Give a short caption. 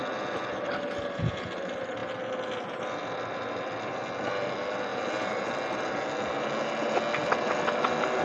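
Electric dirt bike being ridden along a trail: a steady motor whine over wind and tyre rush.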